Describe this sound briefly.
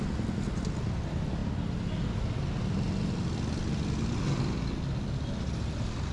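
Street traffic: a steady low rumble of engines from passing motorbikes, motorcycle tricycles and a van.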